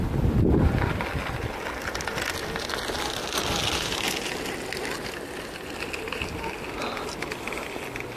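A brief gust of wind buffeting the microphone under a second in, then faint outdoor background hiss with scattered soft clicks.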